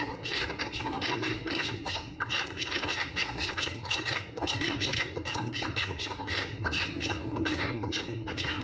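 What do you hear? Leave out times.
Chukar partridge calling: a rapid, unbroken run of short chuk notes that goes on throughout.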